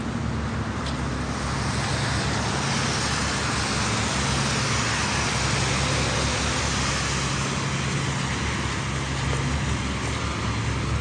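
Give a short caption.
Road traffic on a wet street: car tyres hissing on the wet asphalt.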